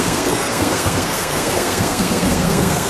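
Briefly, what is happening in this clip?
Thunderstorm: steady rain throughout.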